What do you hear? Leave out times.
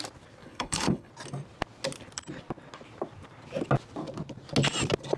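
Irregular metallic clinks, clatter and sharp knocks of hand tools and steel bolts while a vintage Wagner electric motor is unbolted and taken apart, some clinks ringing briefly.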